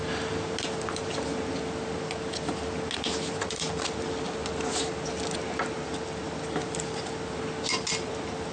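Scattered small clicks and taps of a plastic three-pin mains plug and its brass pins being handled as wires are fitted into it, over a faint steady hum.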